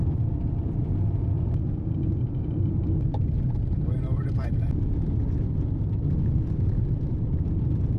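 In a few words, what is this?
car interior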